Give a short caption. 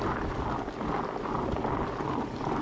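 Wind buffeting the microphone over the crunch of 4.8-inch fat-bike tyres rolling slowly uphill on a loose dirt-and-gravel trail.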